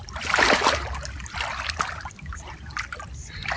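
Water trickling and splashing off a gill net as it is lifted and handled in shallow water, with a louder splash about half a second in.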